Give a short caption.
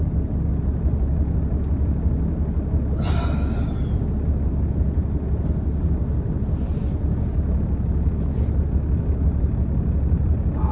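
Steady low rumble of a Peterbilt semi truck's diesel idling, heard from inside the sleeper cab.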